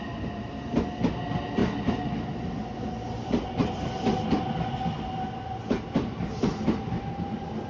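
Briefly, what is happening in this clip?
A JR West Hanwa Line electric commuter train pulling away and accelerating.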